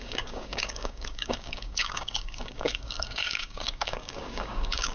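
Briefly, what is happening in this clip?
Close-up eating sounds: snail shells being cracked and pulled apart by hand, with biting and chewing, as a dense run of short sharp cracks and wet smacks.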